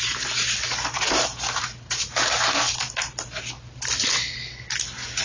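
Pages of a large picture book being turned and handled: paper rustling and crinkling in several short bursts.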